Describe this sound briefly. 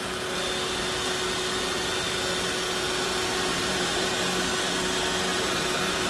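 Robot vacuum running.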